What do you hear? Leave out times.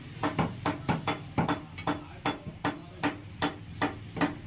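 Butcher's knife chopping goat meat and bone on a wooden chopping block.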